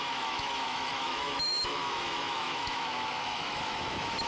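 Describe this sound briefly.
Octocopter's eight electric motors and propellers running with a steady whine, the pitch wavering up and down as the throttle changes. Four brief bursts of hiss cut across it.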